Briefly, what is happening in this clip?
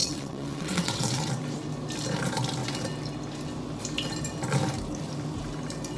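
Water dripping and spattering into a stainless steel sink as grated cauliflower is wrung out in a cloth dish rag, in uneven spurts with a few louder splashes.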